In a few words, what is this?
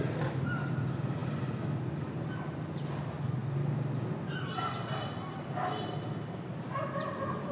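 tennis ball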